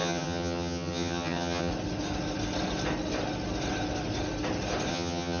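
Old oil mill's line-shaft drive running: an electric motor turning the overhead transmission shaft, pulleys and belts that power the presses, a steady mechanical hum with one constant tone and a few light knocks.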